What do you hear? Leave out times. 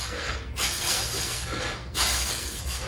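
Hard, rhythmic breathing of a man doing kipping chest-to-bar pull-ups.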